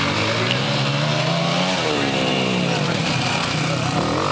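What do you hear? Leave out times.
Two dirt bike engines revving up and down as the bikes ride around a dirt track, their pitch rising and falling with throttle and gear changes.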